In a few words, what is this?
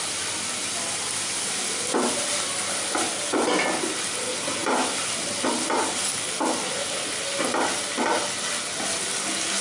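frying pan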